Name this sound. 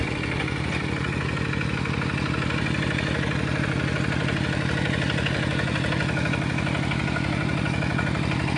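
tractor engine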